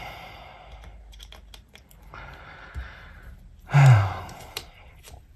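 A man breathing out and sighing, with a short voiced sigh about four seconds in that falls in pitch. Faint small metallic clicks come from a precision screwdriver working the knife's tiny screws.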